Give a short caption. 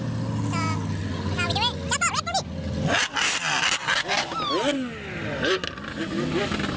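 Car engines running in a slow-moving line of sports cars.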